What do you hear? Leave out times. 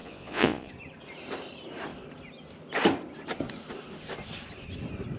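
Sheet-metal rake flashing being handled and set against the metal roof panels, giving several sharp metallic knocks and rattles.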